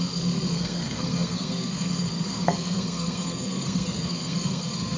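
Tap water running steadily into a colander in a sink while hands rub sand and dirt out of a cauliflower mushroom, with one light click near the middle.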